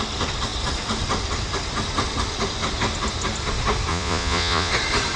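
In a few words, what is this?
steam locomotive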